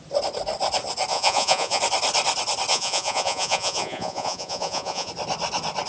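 Graphite pencil held flat in a side grip, shading on paper: faint, fast back-and-forth scratchy strokes, several a second, starting a moment in and growing softer in the second half.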